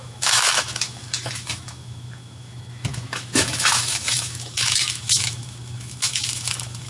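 Plastic snack wrapper crinkling and rustling in several short bursts as it is handled.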